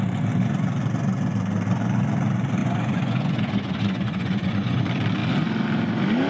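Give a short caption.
Turbocharged Fox-body Ford Mustang doing a drag-strip burnout: the engine is held at high revs while the rear tyres spin and squeal on the wet track.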